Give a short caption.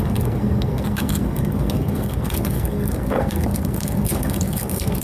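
Dry, crisp nori sheet crackling and crinkling as hands press and roll it around rice and fillings into a hand roll.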